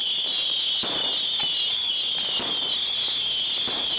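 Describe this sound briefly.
A continuous barrage of bottle rockets launching from a homemade multi-tube launcher: a steady, dense high whistling hiss.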